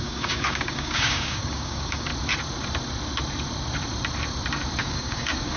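Scattered small clicks and light rattles of bolts and plastic clips being handled and fitted by hand on a car's radiator fan shroud, over a steady low background rumble.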